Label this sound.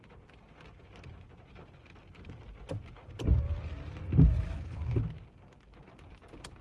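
rain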